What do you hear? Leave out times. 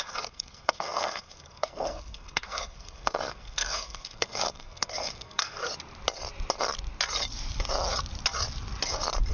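Hand-forged steel wok spoon stirring and scraping food around a hand-forged wok over a campfire: repeated metal-on-metal scrapes and clicks, with food sizzling in the hot pan.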